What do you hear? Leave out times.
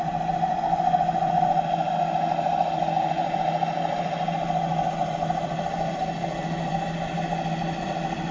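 Steady underwater hum heard through a submerged camera: a constant hiss-like band with a few held tones under it, unchanging throughout.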